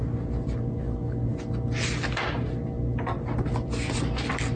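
Paper notebook pages being leafed through: a few soft, short rustles, the clearest about two seconds in and another near the end.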